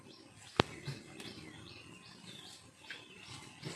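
Small birds chirping faintly over and over, with one sharp click a little under a second in.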